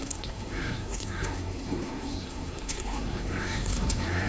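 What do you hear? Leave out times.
Crows cawing several times, with light clicks of a knife cutting vegetables on a plate.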